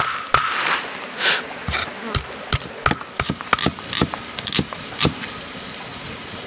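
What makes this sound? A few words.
pestle and knife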